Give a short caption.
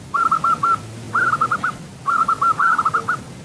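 Female zebra dove (perkutut) calling.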